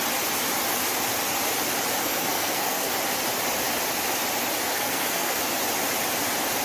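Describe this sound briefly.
Heavy rain in a steady, dense downpour, heard from under a corrugated metal shelter roof: an even, unbroken rushing hiss.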